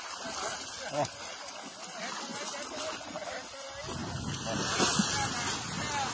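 Water splashing and sloshing, getting louder about three and a half seconds in, with faint voices in the background.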